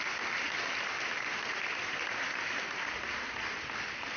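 Audience applauding, a dense patter of many hands clapping that slowly fades in the second half.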